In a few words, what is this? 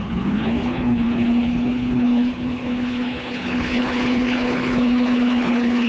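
car engine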